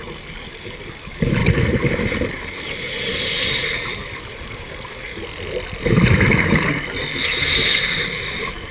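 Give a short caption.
Scuba diver breathing through a regulator underwater.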